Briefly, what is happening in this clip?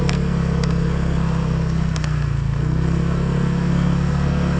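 An engine running steadily.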